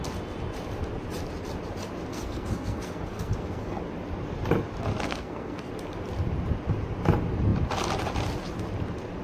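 Scissors snipping through a brown paper mailing envelope, then the stiff paper crinkling and rustling in a few short bursts as the envelope is pulled open and a packet drawn out, over a steady background noise.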